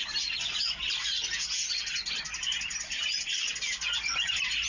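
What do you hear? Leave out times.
Parrots chirping and twittering without pause, a dense run of short, high calls.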